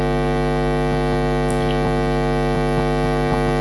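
Steady electrical mains hum with a dense stack of even overtones, with a few faint soft ticks.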